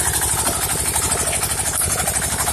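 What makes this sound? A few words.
tractor engine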